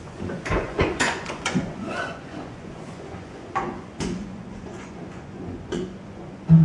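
Knocks and clatter as a Martin D-35 acoustic guitar is handled and set into a floor stand. Near the end the guitar's low strings ring out suddenly as it settles into the stand, then slowly fade.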